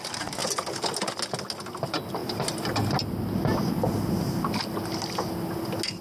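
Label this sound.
clicks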